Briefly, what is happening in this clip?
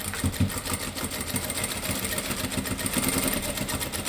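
JACK industrial lockstitch sewing machine topstitching a seam.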